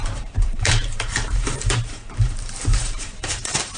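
2022-23 Upper Deck Artifacts hockey cards sliding and flicking against one another as a stack is sorted through by hand. A series of short papery rustles, the loudest about a second in.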